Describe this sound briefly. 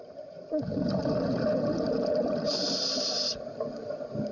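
Scuba diver breathing through a regulator underwater.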